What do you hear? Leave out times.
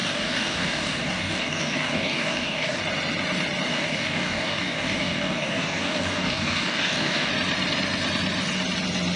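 Two-wheel walking tractor's single-cylinder diesel engine running steadily.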